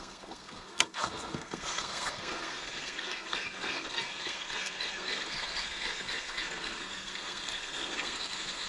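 Spinning reel being cranked to work a jig, its gears giving a fast, repeating squeak with each turn of the handle. A short knock sounds at the start and a sharp click about half a second in.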